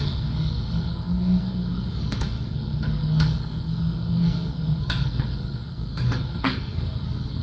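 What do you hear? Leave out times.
Wrench ratcheting on the connecting rod cap bolts of a Toyota 1ZZ-FE engine as they are tightened to 15 ft-lb.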